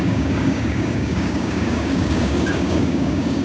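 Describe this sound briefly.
Sgns container flat wagons of a freight train rolling past, loaded with tank containers: a steady, loud rumble and clatter of wheels on the rails that runs on without a break.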